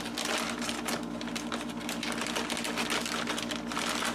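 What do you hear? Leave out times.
Paper and card of a handmade folio and booklet being handled: irregular rustling with small taps and clicks, over a steady low hum.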